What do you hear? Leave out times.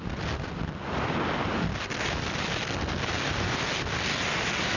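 Loud, steady wind rushing over the microphone of the onboard camera on an FPV Raptor radio-controlled plane in flight.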